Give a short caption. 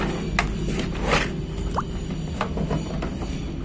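Scattered clicks and short rustles of cables and plugs being handled and connected at a video recorder.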